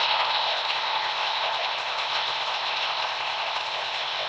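Fireworks crackling in a dense, steady rattle, with no separate bangs standing out.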